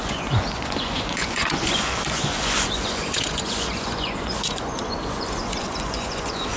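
Spinning rod and reel being handled: a few sharp clicks and knocks, the loudest about one and a half seconds in, over a faint steady outdoor background.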